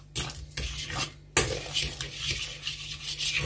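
A utensil stirring a thick mash of potato and egg in a metal pressure-cooker pot, with irregular scrapes and knocks against the pot's sides and bottom.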